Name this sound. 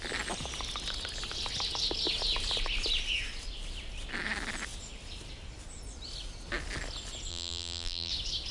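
bird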